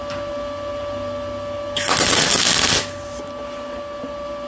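MIG welding arc crackling for about a second, a short tack weld on steel, over a steady electrical hum.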